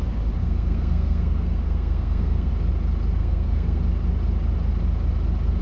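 Scania N270UB OmniCity bus's diesel engine running with a steady low drone, heard from inside the passenger saloon.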